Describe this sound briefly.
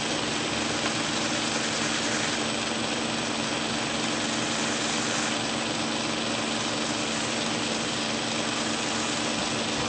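Belt grinder running steadily, its abrasive belt over a metal contact wheel, with a steel straight-razor blade held edge down against it in the finish grind. A continuous even noise with a thin high whine throughout.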